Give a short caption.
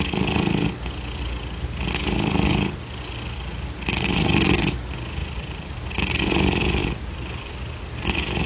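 A white long-haired cat purring softly.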